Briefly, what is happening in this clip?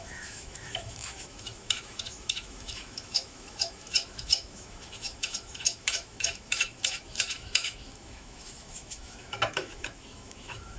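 Small metal clicks and scrapes as pliers turn a nut down against a washer on a threaded steel rod.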